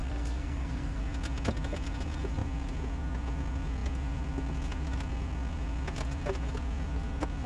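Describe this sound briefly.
Long-handled ice scraper prying and scraping bark off a hemlock log.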